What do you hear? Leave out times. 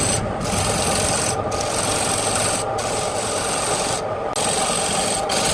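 Wood lathe spinning a wooden blank while a hand-held turning tool cuts it. The cut makes a rough, steady scraping hiss over the hum of the lathe's motor.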